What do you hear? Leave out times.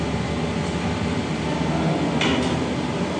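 Steady room hum in a classroom, with a faint steady tone, and a few soft clicks and rustles scattered through it.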